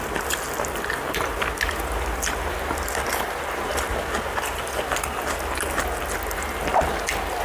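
Close-up eating sounds of rice eaten by hand: soft wet chewing and lip smacks with scattered small clicks. A louder wet smack about seven and a half seconds in, as a handful goes into the mouth.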